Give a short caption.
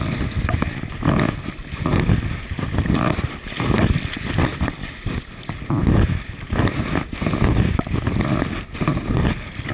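Sea kayak being paddled through choppy water.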